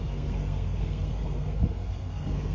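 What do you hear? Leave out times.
A small motorboat's engine running steadily, a low even hum, with a few brief gusts of wind buffeting the microphone.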